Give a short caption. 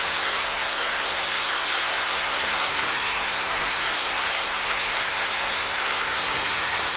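Water rushing over a small waterfall in a stream: a steady, even roar of falling and churning water with no breaks.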